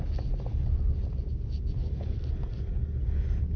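Steady low rumble of a passenger train carriage, with scattered light clicks and scratching close to the phone.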